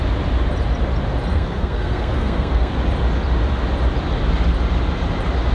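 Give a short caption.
Norfolk Southern diesel-electric locomotives approaching at the head of a coal train: a steady low engine rumble.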